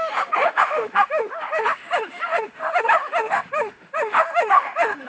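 Dog barking fast and repeatedly, short high yapping barks several a second, pausing briefly about four seconds in.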